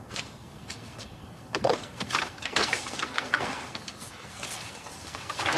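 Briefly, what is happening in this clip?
Knocks, clatter and rustling of things being handled.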